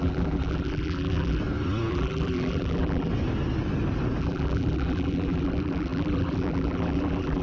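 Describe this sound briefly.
Off-road dirt bike engine running while being ridden, its revs rising and falling continually.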